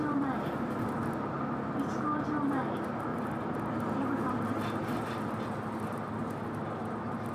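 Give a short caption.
Route bus's engine and tyre noise heard inside the cabin while the bus drives along at steady speed: a steady hum with road rumble underneath.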